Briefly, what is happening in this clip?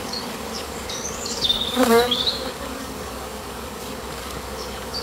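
Honeybee colony humming steadily from an open hive.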